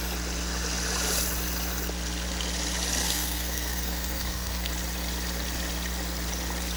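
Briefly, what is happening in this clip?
Small stream of water running steadily in a roadside ditch, a constant trickling.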